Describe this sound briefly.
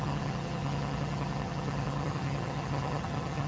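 Boom lift's engine running steadily, an even hum with a few constant tones that hold without change.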